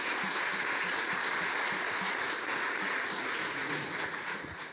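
Audience applauding steadily, fading out just before the end.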